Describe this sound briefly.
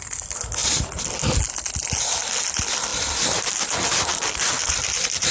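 Small plastic seasoning sachet crinkling and rustling in the hand as flavour-enhancer powder is shaken out of it into a cooking pan.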